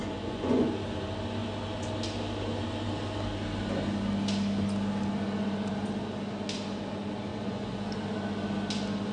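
Steady low machine hum that grows stronger about three and a half seconds in, with a short faint high click roughly every two seconds.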